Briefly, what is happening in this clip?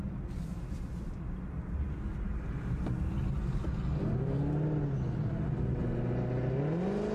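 Steady low engine and road drone heard inside a car driving in freeway traffic.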